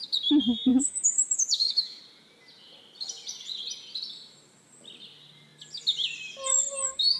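Birds chirping and calling, with many quick high, sliding notes overlapping throughout. A brief low vocal sound is the loudest thing, about half a second in.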